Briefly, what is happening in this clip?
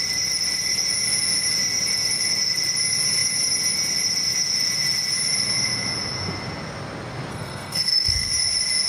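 Consecration bell ringing continuously as the chalice is raised at the elevation.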